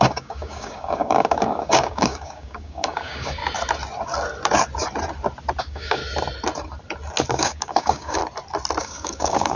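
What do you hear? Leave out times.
Cardboard and clear plastic packaging of a Matchbox toy-truck five-pack being handled and worked open.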